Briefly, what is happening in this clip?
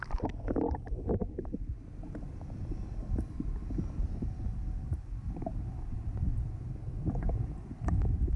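Muffled underwater noise picked up by a submerged action camera: a low rumble with scattered small ticks.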